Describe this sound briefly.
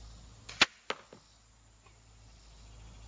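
10-point Viper S400 crossbow firing a bolt.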